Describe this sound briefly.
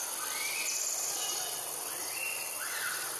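Jungle ambience: a steady high-pitched insect chorus.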